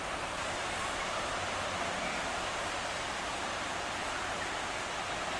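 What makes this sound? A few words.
straw rustling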